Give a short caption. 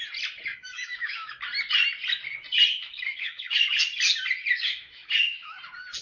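Budgerigars chattering without a break, a fast, warbling mix of squawks and chirps with only brief pauses. This is the excited calling of budgies in breeding condition.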